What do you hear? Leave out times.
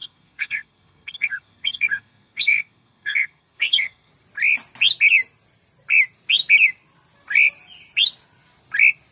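Red-whiskered bulbul calling.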